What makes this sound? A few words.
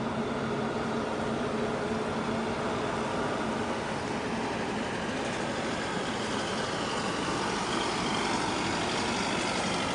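ship engine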